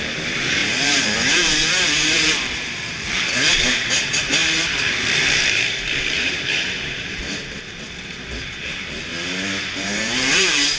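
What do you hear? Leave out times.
Dirt bike engine heard from on board, revving up and down again and again as the throttle is opened and shut through the jumps and turns, over a steady hiss.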